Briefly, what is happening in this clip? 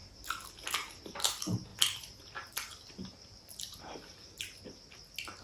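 Close-miked chewing and eating mouth sounds.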